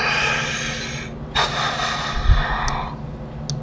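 A person breathing heavily into a close microphone: two long breaths, each about a second and a half, the second starting after a short gap. Two faint clicks follow near the end.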